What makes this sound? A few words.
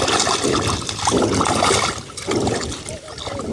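water splashing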